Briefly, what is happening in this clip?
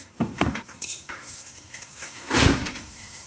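A few light knocks and clatters.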